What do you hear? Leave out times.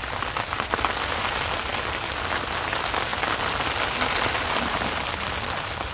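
Steady rain falling.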